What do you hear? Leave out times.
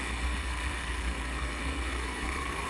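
Go-kart engine running under the driver, its pitch rising and falling as the kart accelerates out of corners and eases off into them, with heavy wind rumble on the microphone.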